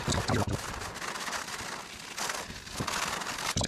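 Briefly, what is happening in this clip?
A squeegee being rubbed over vinyl masking stencil on a car's painted hood, a soft scraping swish that comes and goes.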